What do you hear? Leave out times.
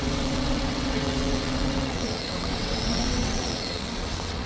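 Engine running with a steady hum and low rumble.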